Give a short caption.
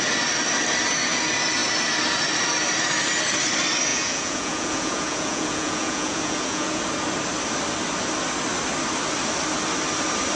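ICE 3 high-speed electric train at the platform, its onboard equipment and cooling fans giving a steady hum with a high whine.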